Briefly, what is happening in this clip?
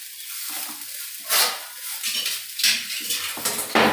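Spoon stirring and scraping grated amla and sugar in ghee in a pan: a few separate scrapes.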